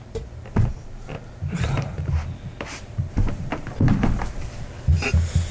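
A few dull thumps and knocks with rustling in between, the loudest about four seconds in: a person moving about a small room.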